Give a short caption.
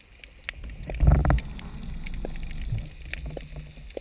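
Underwater water hiss with small scattered clicks.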